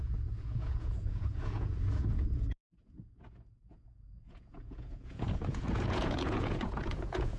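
A steady noisy rumble with one sharp knock just past two seconds in, cut off abruptly. After a near-silent stretch with a few faint clicks, fabric rustling and knocking rise from about the middle as a cloth tote bag packed with bedding is handled and lifted.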